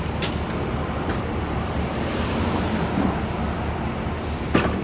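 Steady outdoor rumble of wind and street traffic, with a faint click about half a second in and a louder sharp knock near the end as plastic tool cases are handled and set into a pickup truck bed.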